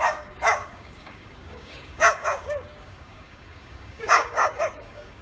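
White cockatoo imitating a dog, barking in short runs of two or three woofs, three runs in all.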